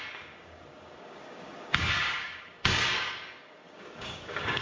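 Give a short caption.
Hammer striking a long hardened-steel cutting-edge plate.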